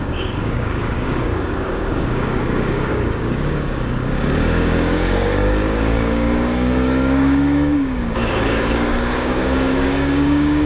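Bajaj Pulsar NS200's single-cylinder engine accelerating: low and steady at first, then rising in pitch from about three and a half seconds in, dropping briefly at an upshift about seven and a half seconds in, and rising again through the next gear.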